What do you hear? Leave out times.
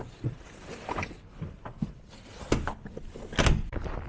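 Handling sounds of someone getting ready to go out in a winter parka: rustling of the coat and a zipper, with soft footsteps and scattered light clicks.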